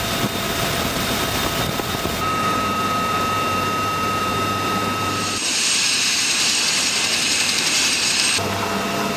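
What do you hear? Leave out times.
Helicopter door-mounted rotary-barrel minigun firing two continuous bursts.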